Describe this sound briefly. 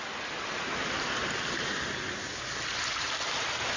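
Sea waves washing in on a shore, fading up from silence and swelling in slow surges.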